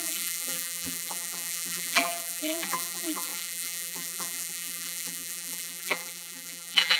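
Carrot strips and garlic sizzling in hot oil in a wok while a slotted spatula stirs and scrapes them, with short pitched scrapes and a few sharp knocks of the spatula against the pan, the loudest about one and a half seconds in and just before the end.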